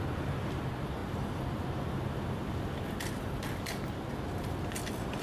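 Steady low rumble of vehicle engines and traffic. A few sharp clicks come in over the last few seconds, and near the end a brief, louder hissing rush as a bicycle passes close by.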